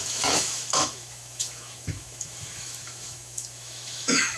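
A man coughing, three quick coughs in the first second and another near the end, set off by the super-hot Pepper X paste he just ate, a grainy flake of it catching in his throat.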